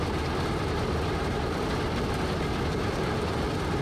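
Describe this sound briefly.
John Deere X9 1100 combine harvester running under load while harvesting: its 13.6-litre diesel engine and threshing machinery make a dense, steady drone with a few steady whining tones.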